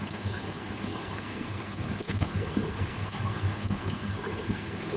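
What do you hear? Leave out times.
Hot oil frying batter on a rosette mold, faint, with a scattering of sharp crackling pops.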